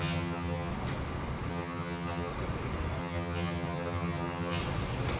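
Coach bus engine idling at the kerb, a steady low rumble, with several sharp clicks and knocks from hard-shell suitcases being handled and set down.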